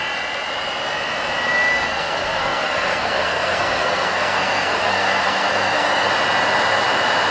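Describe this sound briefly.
Leili permanent-magnet DC treadmill motor.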